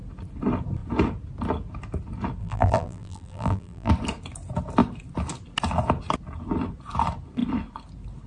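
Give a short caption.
A person biting and chewing a lump of wet green chalk paste close to the microphone.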